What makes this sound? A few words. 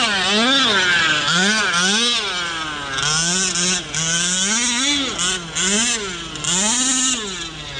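RC car engine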